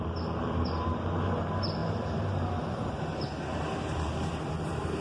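Formation of piston-engine propeller planes flying over, giving a steady low drone.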